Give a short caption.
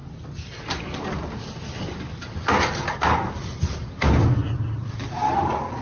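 Footsteps knocking on a wooden pull-down attic ladder.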